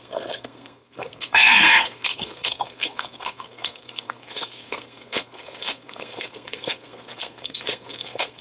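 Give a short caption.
Close-up eating sounds of fried chicken nuggets.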